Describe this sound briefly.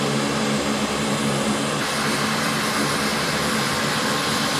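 Lockheed C-130J Super Hercules turboprop engines and six-bladed propellers running with a steady drone made of several steady tones.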